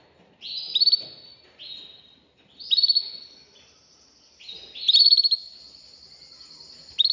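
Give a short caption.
Canary singing.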